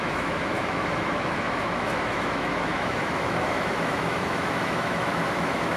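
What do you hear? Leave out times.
Steady running noise of a standing locomotive pair: the DD51 diesel-hydraulic locomotive's engines idling while the coupled C58 steam locomotive vents steam with a constant hiss.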